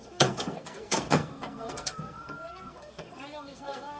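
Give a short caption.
People talking, punctuated by several sharp knocks and clunks.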